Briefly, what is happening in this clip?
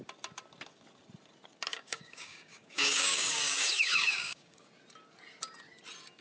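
Electric compound miter saw cutting wooden boards into short pieces.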